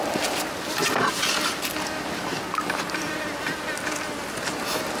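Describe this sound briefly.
Small clicks and knocks of hand food preparation: bowls, dried mushrooms and vegetables handled on a wooden table.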